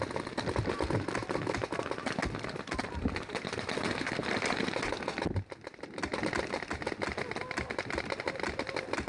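Paintball markers firing in quick, irregular shots: the player's own marker close by among many shots from across the field. The firing pauses briefly about five and a half seconds in.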